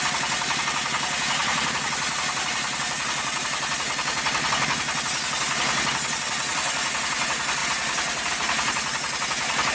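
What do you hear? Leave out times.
Homemade bandsaw mill running, its blade ripping lengthwise through a teak log with a steady mechanical noise.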